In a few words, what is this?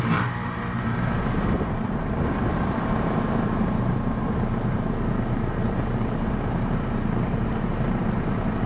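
air conditioner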